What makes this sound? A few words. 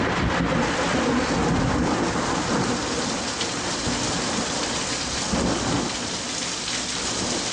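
water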